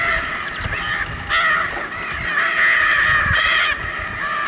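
Macaws giving harsh, rasping squawks, several calls in a row, the longest ones in the middle.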